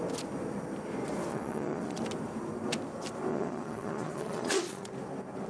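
Steady outdoor background rumble, like distant traffic or machinery, with a few short rustles and clicks from an envelope and paper being handled. The loudest rustle comes near the end.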